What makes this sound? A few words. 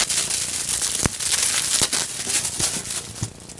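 plastic bag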